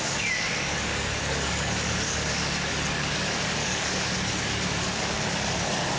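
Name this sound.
ambience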